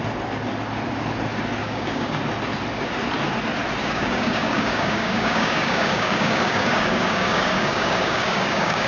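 HO scale model train, an electric locomotive pulling three passenger cars, running on its track toward the listener and past, its wheels and motor making a steady rolling whir that grows louder and peaks near the end, with a few sharp clicks about eight and a half seconds in.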